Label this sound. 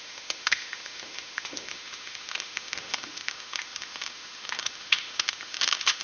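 frying egg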